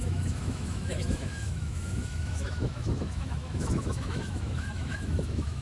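Longtail boat's inboard engine running steadily with a deep rumble, with a thin wavering high tone heard over it twice.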